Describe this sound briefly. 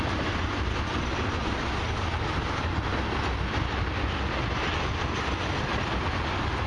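Loaded tank cars of a long freight train rolling steadily past: a continuous, even rumble of steel wheels on rail.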